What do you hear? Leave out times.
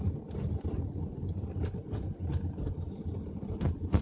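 Car driving at low town speed, heard from inside: a steady low rumble of engine and road noise.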